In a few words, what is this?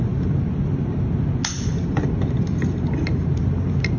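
plastic parts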